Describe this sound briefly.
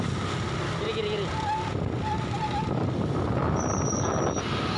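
Steady road and traffic noise from trucks and other vehicles moving along a road.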